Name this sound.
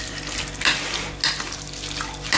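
fork stirring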